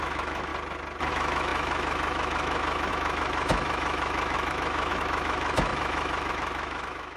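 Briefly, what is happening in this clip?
Tractor engine running steadily with a knocking chug, matching a toy mini tractor pulling a cultivator and a loaded trolley.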